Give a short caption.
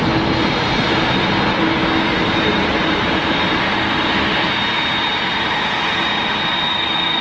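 Jet noise of a Boeing 737-500 climbing out after take-off.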